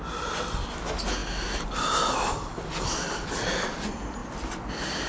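A person breathing audibly close to the microphone: a run of breaths, one after another, while moving in the dark.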